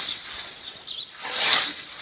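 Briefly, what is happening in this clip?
Hand scythe mowing tall grass.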